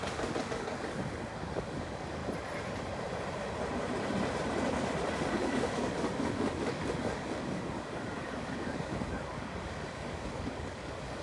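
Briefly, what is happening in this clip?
Freight train cars (autoracks, tank cars and covered hoppers) rolling past at a steady speed: a continuous rush of steel wheels on rail, with repeated clicks as the wheels cross rail joints.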